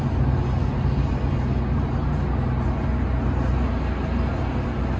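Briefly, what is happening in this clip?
Steady low outdoor rumble of distant traffic and engines, with a faint hum running through it.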